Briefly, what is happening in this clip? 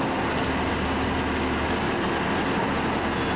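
John Deere backhoe loader's diesel engine running steadily as its bucket digs out broken concrete curb and soil, with scattered knocks and scrapes from the bucket and rubble.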